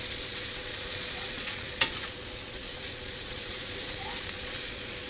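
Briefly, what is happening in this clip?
Butter-garlic shrimp and asparagus sizzling in a frying pan, stirred with a utensil that clicks against the pan now and then. A faint steady hum runs underneath.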